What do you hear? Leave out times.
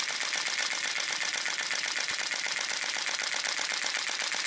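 Nikon F5 film SLR firing in continuous high-speed mode.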